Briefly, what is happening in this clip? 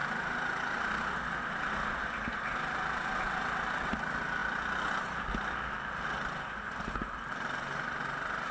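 Go-kart engine running steadily under throttle, heard from a camera mounted on the kart, with a few brief low thumps.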